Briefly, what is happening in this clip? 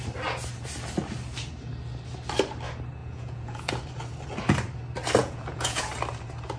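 Cardboard packaging and small plastic camera parts being handled on a tabletop: scattered clicks, taps and rustles, over a steady low hum.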